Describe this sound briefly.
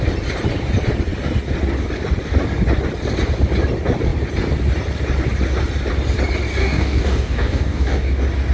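Freight train of oil tank cars rolling slowly past, the wheels clicking over rail joints.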